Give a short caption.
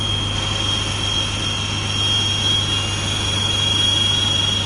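Electric food processor running steadily as it blends an ice-cream mixture, with a high motor whine.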